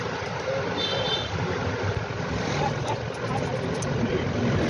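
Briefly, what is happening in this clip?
Steady road-traffic noise.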